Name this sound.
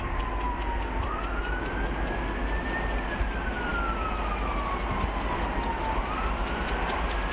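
siren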